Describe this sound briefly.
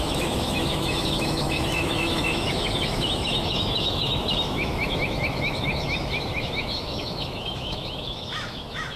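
Small songbirds chirping and singing in many quick, overlapping trills, over a steady low outdoor background rumble.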